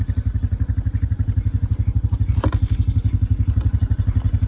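Engine of a small ridden vehicle running at a steady speed, with an even, rapid low pulsing. A brief high squeak about halfway through.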